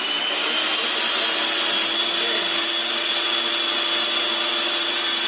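Bosch REAXX table saw running at full speed after start-up: a steady motor whine with a high, unchanging tone.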